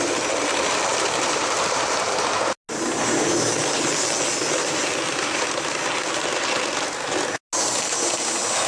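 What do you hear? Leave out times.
OO gauge model Warship locomotive and its coaches running along the track, a steady mechanical running noise.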